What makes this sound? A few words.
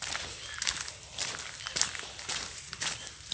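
footsteps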